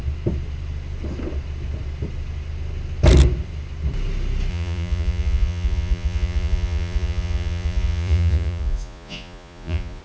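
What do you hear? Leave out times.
Nissan S14's KA24DE inline-four idling steadily, with scattered clicks and clunks from the door and cabin and two sharp knocks.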